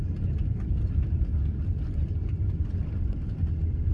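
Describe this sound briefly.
Steady low rumble inside the cabin of a Boeing 777 rolling along the runway after landing, with faint light clicks above it.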